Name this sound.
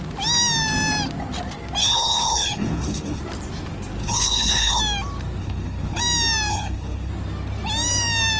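kitten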